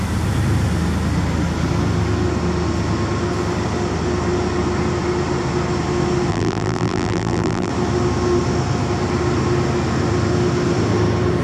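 Metro-North commuter train pulling out and rolling past at close range: a steady rumble with a hum that sets in about one and a half seconds in.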